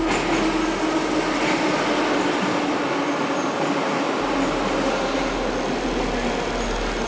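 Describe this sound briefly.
Metro train running through an underground station: a steady rumble with a low hum that slowly falls in pitch.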